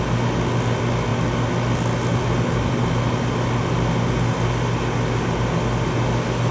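Steady electrical hum with a constant airy noise, like an air-conditioning unit running. It holds one low pitch throughout, and no thunder is heard.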